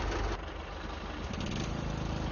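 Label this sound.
tractor engine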